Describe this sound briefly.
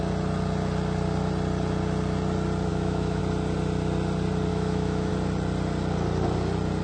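The small gas engine of an Ariens 22-ton hydraulic log splitter runs steadily while ash rounds are split. Its note shifts now and then as the ram works through the wood.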